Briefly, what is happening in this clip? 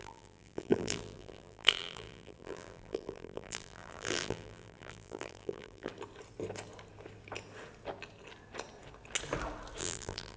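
A person eating close to the microphone: chewing and biting food, with many irregular sharp mouth clicks and short bursts of crunching and smacking.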